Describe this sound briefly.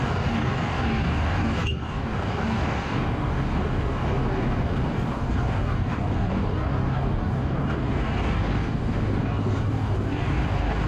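Lorry driving along the road, heard from under its chassis by the front wheel.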